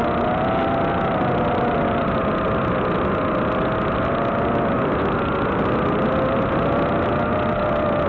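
Whine of an FPV aircraft's electric motors. It holds a steady pitch that drifts slowly up and down with the throttle, under a constant hiss.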